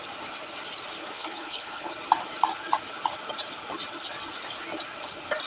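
Metal spoon stirring and scraping a thick, wet spice paste in a stainless steel bowl, with many small irregular clicks and scrapes as water is worked into the rice flour and spices.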